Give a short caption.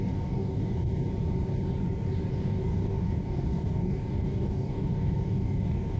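Steady low rumbling background noise with a faint constant hum, unchanging throughout, with no distinct events.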